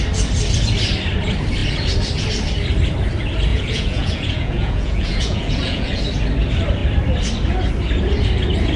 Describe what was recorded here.
Travessa do Sequeiro 11, 2715-311 Lisbon, Portugal. [I used an MD recorder with binaural microphones Soundman OKM II AVPOP A3]